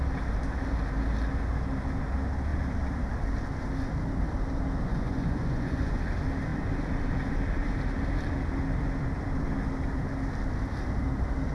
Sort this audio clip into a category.
Soundscapes > Nature